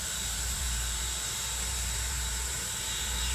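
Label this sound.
steam locomotive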